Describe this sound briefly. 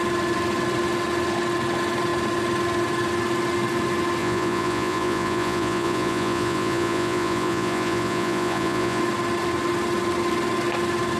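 Steady hum of a kitchen appliance's fan motor, holding several fixed tones, with a few light taps of a wooden spatula against the pan.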